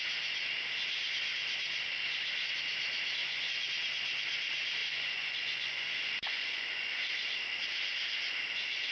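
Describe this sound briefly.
Night chorus of crickets and other insects.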